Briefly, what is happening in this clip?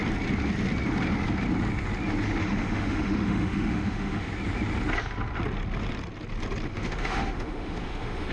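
Electric Arrma Senton RC short-course truck driving fast over grass, heard from a camera mounted on its body: a loud, steady rush of wind, tyre and chassis noise.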